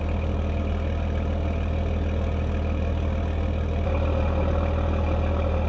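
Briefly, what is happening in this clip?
Stryker Mobile Gun System eight-wheeled armored vehicles' diesel engines idling steadily, the engine note shifting abruptly several times.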